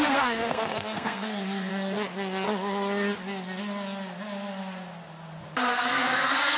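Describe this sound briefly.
Rally car engines revving hard on a tarmac stage: the engine note climbs and drops again and again as the cars accelerate and shift through the gears.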